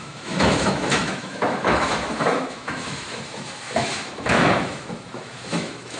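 A string of irregular knocks and clattering handling sounds, the loudest a sharp knock about four and a half seconds in.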